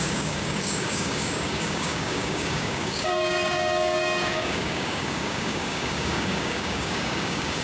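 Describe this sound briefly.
A freight train running through: the locomotive's steady drone grows louder as it approaches.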